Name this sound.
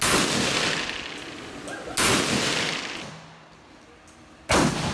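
rifle gunshot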